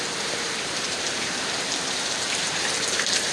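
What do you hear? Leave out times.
Rain falling steadily onto flooded ground.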